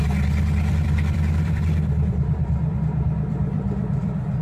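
1955 Chevy panel truck's engine running through open headers, heard from inside the cab while driving. The exhaust has a heavier, deeper note for the first two to three seconds that then eases off.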